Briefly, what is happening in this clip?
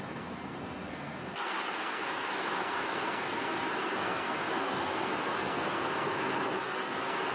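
Steady vehicle noise: a truck engine running, mixed with road traffic.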